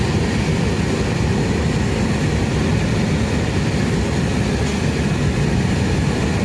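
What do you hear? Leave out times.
Steady loud roar of aircraft jet engines across an airport apron.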